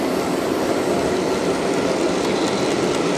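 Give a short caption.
OO gauge model goods train running along the track behind a Hornby Black 5 steam locomotive: a steady rumble of the wagons' wheels on the rails and the locomotive's motor.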